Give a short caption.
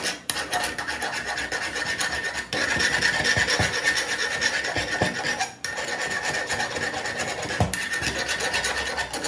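Hand file rasping back and forth across the cast-metal base of a hydraulic jack in fast, continuous strokes.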